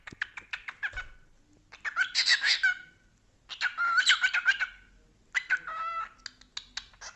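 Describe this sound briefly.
Pet cockatiel singing.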